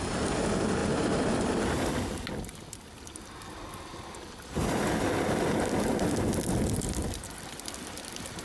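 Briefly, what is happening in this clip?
Wood fire burning inside a log rocket stove, crackling faintly.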